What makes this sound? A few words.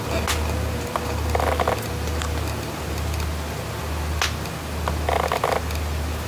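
insect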